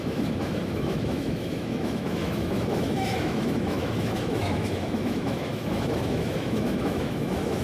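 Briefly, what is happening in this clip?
Empty freight platform wagons of a train rolling past at speed, a steady rumble with wheels clattering now and then over rail joints.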